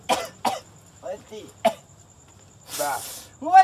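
A person coughing in a few short bursts and clearing the throat, then a breathy hiss about three seconds in, and a voice near the end.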